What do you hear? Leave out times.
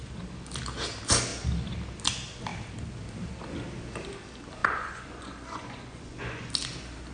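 Close-miked eating sounds of a person chewing soft cream-filled sponge cake off a spoon: wet mouth sounds and lip smacks, with short sharp clicks scattered through.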